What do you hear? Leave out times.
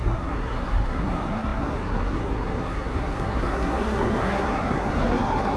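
A car driving past on the street.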